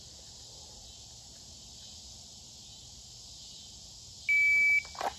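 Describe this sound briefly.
A steady high hiss.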